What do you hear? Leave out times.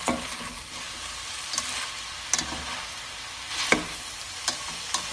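Vegetables sizzling in a stainless steel pan as they are stir-fried, with irregular clacks and scrapes of a spatula against the pan as they are stirred.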